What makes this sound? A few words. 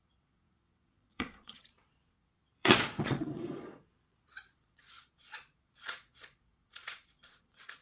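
spice grinder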